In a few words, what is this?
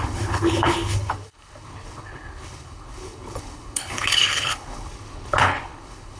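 box grater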